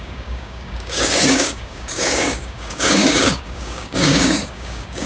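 A person slurping buckwheat noodles: five quick, noisy sucks of about half a second each, beginning about a second in.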